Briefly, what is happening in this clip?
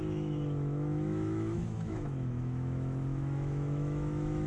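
Honda J30 3.0-litre V6 with a J35 intake manifold spacer, heard from inside the cabin under hard acceleration.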